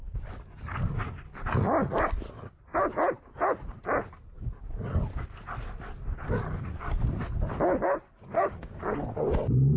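Dogs barking and yipping in rough play, with a short low growl about nine and a half seconds in: a Belgian Malinois warning off a German Shepherd whose play has become too intense.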